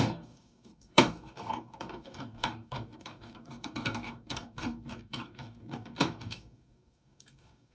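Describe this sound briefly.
Phillips screwdriver backing out motherboard screws in a desktop PC's metal chassis: three stretches of rapid clicking and rattling as the screws turn, with separate sharp clicks and knocks between them.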